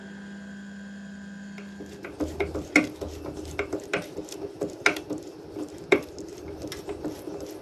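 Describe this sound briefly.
Drill press motor running with a steady hum.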